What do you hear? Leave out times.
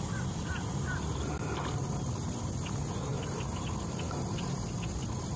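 A bird giving short calls.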